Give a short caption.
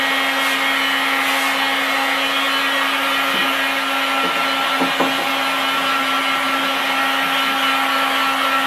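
Corded heat gun running steadily, a constant fan hum with a rush of hot air, blowing on carbon fiber vinyl wrap to soften it and activate its glue.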